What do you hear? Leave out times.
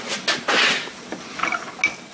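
Homemade automaton mechanism turning.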